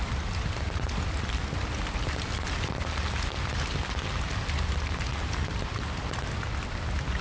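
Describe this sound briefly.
Steady light rain falling.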